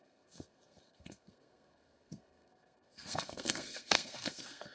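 A printed paper sheet handled in the hands: a few faint taps, then from about three seconds in a spell of paper rustling and crinkling.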